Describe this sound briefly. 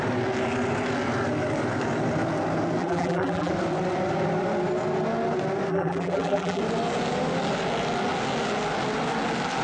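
A pack of endurance racing cars, LMP2 and LMP3 prototypes and GT cars, running together past the spectators. Many engine notes overlap at once, rising and falling as the cars accelerate and lift through the corner, with no break in the sound.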